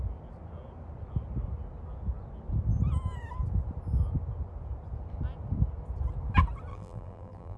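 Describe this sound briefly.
A dog whining and yipping in short calls.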